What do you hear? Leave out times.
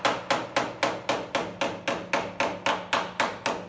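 Two single knocks.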